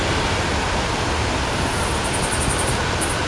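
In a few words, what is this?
ambient noise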